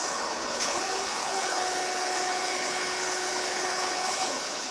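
1992 Crown electric forklift's hydraulic pump motor lifting the mast: a click as it switches in, then a whine that rises to a steady pitch and falls away near the end as the lift stops.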